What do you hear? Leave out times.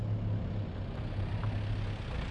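Outdoor market ambience.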